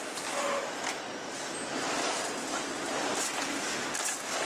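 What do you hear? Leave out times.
Steel mill machinery with steel bar bundles on a roller conveyor: a constant high hiss under frequent, irregular metallic clanks and knocks.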